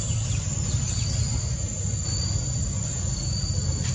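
Insects droning with a steady high-pitched whine, a second high tone fading in and out, over a steady low rumble.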